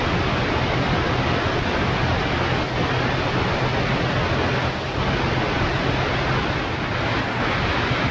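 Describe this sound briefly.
Zenith CH 650 B light aircraft in flight: a steady rush of airflow and engine noise.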